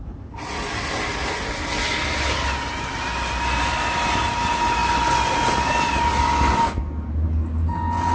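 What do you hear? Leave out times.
Tamiya Scania 6x4 radio-controlled truck's electric drive whining as it pushes snow with its front plow: a steady high whine that cuts out and comes back several times as the throttle is worked, over a hissing scrape of plow and tyres through the snow.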